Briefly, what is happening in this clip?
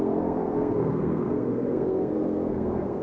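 Engines of 500 cc Formula 3 racing cars at speed, the note rising and falling as they accelerate and lift through the corners.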